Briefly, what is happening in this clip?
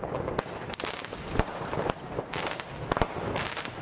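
Weco Impact 36-shot double-effect fireworks battery firing.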